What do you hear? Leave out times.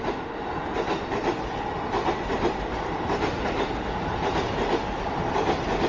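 Japanese level-crossing warning bell dinging repeatedly.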